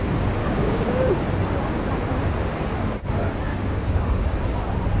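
Steady rush of beach surf and wind, with a short drawn-out voice call, rising then falling in pitch, about a second in.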